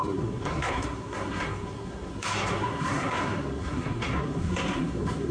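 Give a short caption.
Rough scraping and rustling noises of hand work.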